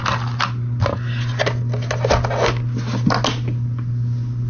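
Hands pushing power cables down into a plastic dry box and closing its lid: a quick run of small clicks and rustles of wire and plastic, thinning out after about three and a half seconds, over a steady low hum.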